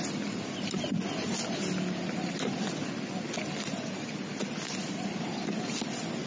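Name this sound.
crowbar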